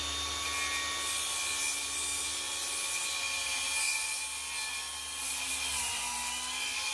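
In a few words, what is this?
circular saw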